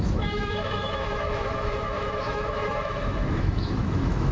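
A loud multi-tone horn blaring steadily for about three seconds, starting about half a second in, over a steady low rumble.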